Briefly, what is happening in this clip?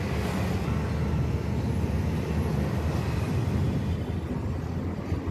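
Auto-rickshaw's small engine running steadily under way, heard from inside the open cabin, over a continuous wash of road and city traffic noise.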